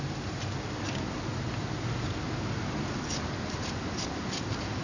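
Small wire brush scrubbing the corroded wiring terminals of a fuel pump sender assembly, cleaning them for a good electrical contact. The short scraping strokes start about three seconds in and come about three a second.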